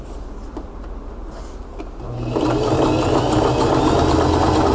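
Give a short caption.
Electric home sewing machine sewing a close zigzag stitch around the edge of an appliqué, set to a short stitch length.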